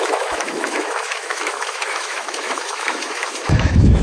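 Scattered clapping from roadside spectators as a runner passes, an even patter of hands. Near the end a gust of wind rumbles on the microphone.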